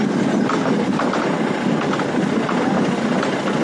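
Mahindra Bolero Pickup crawling over a rough, rutted dirt track: steady engine and road noise with a few faint knocks and rattles from the truck.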